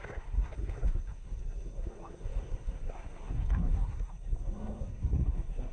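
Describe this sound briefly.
Shallow river water sloshing and splashing in irregular surges as someone wades through it.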